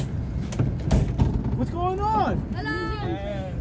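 Two long, drawn-out shouted calls from young men on the platform, the first rising and falling about two seconds in, the second held and then falling away. Before them come a few sharp knocks, and a low rumble runs underneath.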